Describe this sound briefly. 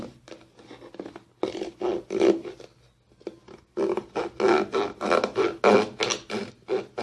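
Small serrated knife sawing through a plastic soap bottle to cut off its neck.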